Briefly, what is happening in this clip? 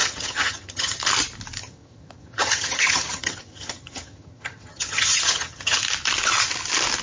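Foil wrappers of Panini Prizm baseball card packs being torn open and crinkled by hand, in repeated bursts of ripping and crinkling with short pauses between.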